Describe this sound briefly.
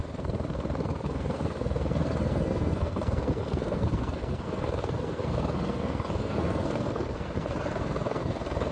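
Airbus H130 (Eurocopter EC130) helicopter hovering low.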